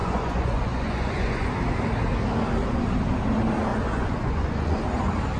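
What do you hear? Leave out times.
Road traffic noise.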